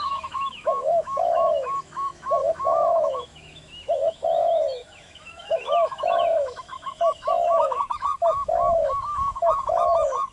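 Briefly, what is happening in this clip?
Zebra doves cooing.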